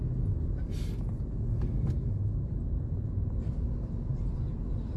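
Steady low rumble of a car's engine and tyres heard from inside the cabin while driving, with a short hiss about a second in.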